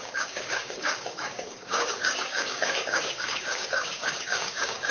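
Metal spatula stirring and scraping thick banana paste in ghee around a steel kadhai, in repeated quick strokes about three a second.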